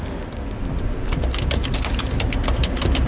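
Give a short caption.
Typing on a MacBook Air M4 keyboard.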